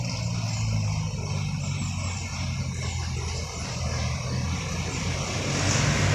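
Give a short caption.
Diesel engines of a truck and a bus working through a tight bend, with engine noise throughout.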